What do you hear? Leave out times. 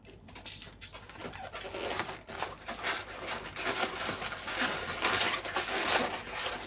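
Latex modelling balloons squeaking and rubbing against each other as they are twisted and woven by hand, with many small clicks and creaks.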